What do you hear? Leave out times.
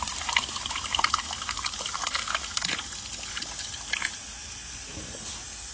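Hot, freshly welded stainless-steel bracket being quenched with water: a hissing sizzle of water flashing to steam, with a faint rising whistle.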